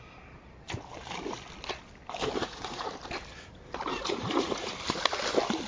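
Water splashing as a pike blows up on a topwater lure near the bank, a heavy, irregular thrashing at the surface that is loudest in the second half.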